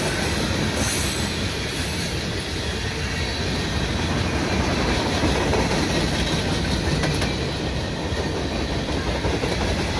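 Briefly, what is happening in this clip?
Freight train of tank cars rolling past: a steady rumble of steel wheels on the rails.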